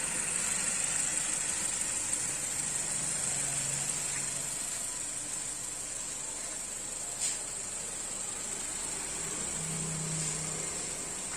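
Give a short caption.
Mazda CX-3 engine idling steadily and evenly.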